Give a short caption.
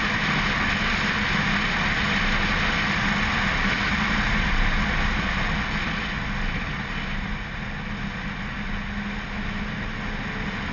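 A car's engine running at track speed under a steady rush of wind and road noise, heard from a camera mounted on the car's rear deck.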